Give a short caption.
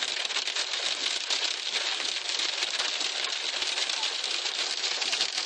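Hail and heavy rain drumming on a car's roof and windscreen, heard from inside the car: a loud, steady clatter of countless small impacts.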